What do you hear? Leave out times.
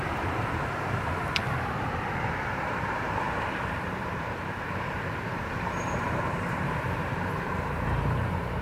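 Road traffic driving by.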